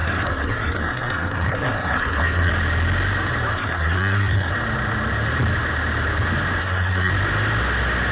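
Land Rover engine running at low revs as the vehicle crawls through deep muddy ruts, its note rising and falling every second or two with the throttle.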